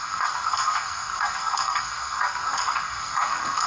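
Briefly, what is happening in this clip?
Märklin BR 56 model steam locomotive's sound function playing through a small speaker.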